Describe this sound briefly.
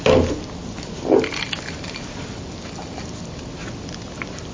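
A drink poured from a plastic bottle over ice into a glass mug, with sharp clicks and clinks of the bottle and ice before and after the pour.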